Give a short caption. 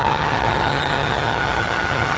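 Double-deck regional train hauled by a DB class 218 diesel-hydraulic locomotive: the rumble of a passing train dies away.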